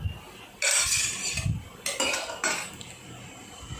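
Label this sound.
spoon and bowl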